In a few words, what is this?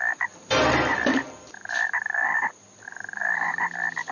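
frog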